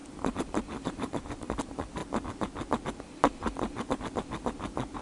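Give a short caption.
Bamboo ear pick scratching against a wired earbud held right at the microphone.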